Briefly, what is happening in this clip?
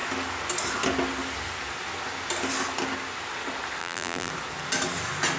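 Pieces of boiled green jackfruit frying in oil in a metal kadai, a steady sizzle.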